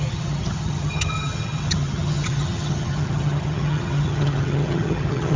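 Steady low rumble of road traffic, with a few sharp clicks scattered through it.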